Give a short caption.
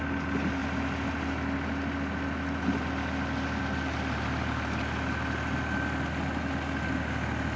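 Tractor diesel engine running steadily under load, powering a PTO-driven bund former that cuts and shapes a mud ridge along a flooded paddy field.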